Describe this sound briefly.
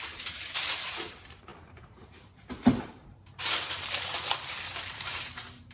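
Aluminium foil crinkling and rustling in several stretches as hands press and fold a sheet down over the rim of a bowl to seal it.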